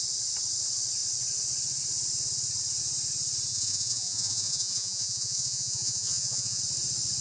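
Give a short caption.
Steady, high insect chorus from crickets or cicadas.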